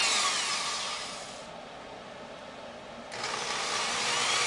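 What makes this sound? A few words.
drill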